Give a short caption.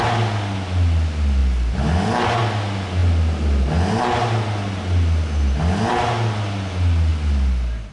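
Mercedes-Benz C300 (W205) 2.0-litre turbocharged four-cylinder revved in short blips at a standstill through an Armytrix valved exhaust. The first five blips come with the exhaust in its quieter 'neighbor mode'.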